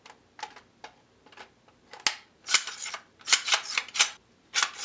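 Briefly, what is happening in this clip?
Handling noise from an airsoft AK rifle: a string of small clicks and taps.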